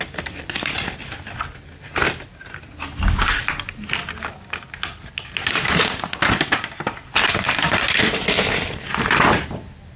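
Thin plastic films and sheets from a dismantled tablet screen being handled and pulled apart, crinkling and rustling in irregular bursts with small clicks, busiest and loudest in the last few seconds.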